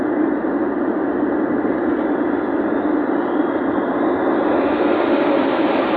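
Steady road, tyre and engine noise of a vehicle cruising at expressway speed, heard from inside the cabin; it grows a little louder and brighter about four and a half seconds in.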